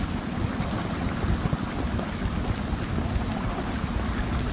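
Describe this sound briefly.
Steady rushing, water-like noise with a deep, fluttering rumble underneath and no pauses, the background sound bed of a subliminal audio track.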